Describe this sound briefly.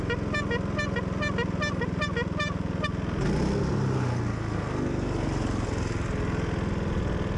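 A go-kart's small gas engine running under way as the kart drives over grass and gravel.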